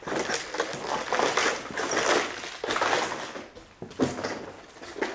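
Footsteps crunching and crackling over rubble, fallen plaster and debris on a floor, in a run of gritty steps about a second apart that fade toward the end.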